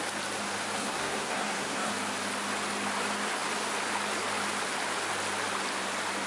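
Muddy water rushing and splashing steadily on a flooded 4WD track as a four-wheel drive drives through it, with a steady low engine drone underneath.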